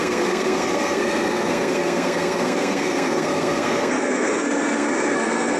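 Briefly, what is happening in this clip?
Xiaomi Mi Robot Vacuum-Mop Essential robot vacuum running over a carpet: the steady whirring hum of its suction fan and brushes.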